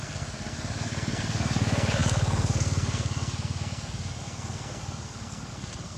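A motor vehicle's engine passing by, growing louder over about three seconds and then fading away.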